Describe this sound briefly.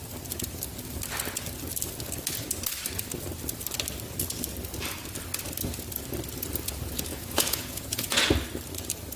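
Wood fire crackling behind the closed glass door of a fireplace insert: irregular sharp pops and snaps over a steady low rush of burning.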